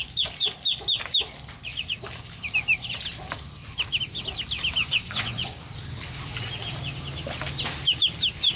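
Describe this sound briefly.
A group of ducklings peeping, short high calls in quick runs.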